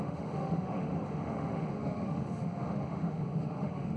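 Steady low rumble of a train running at speed, heard from inside the passenger car.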